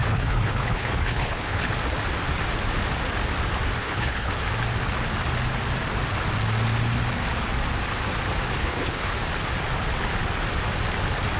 Brussels, Quai à la Houille, the fountain